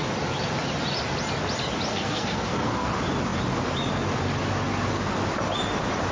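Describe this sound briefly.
Outdoor ambience: a steady background hiss with small birds chirping on and off.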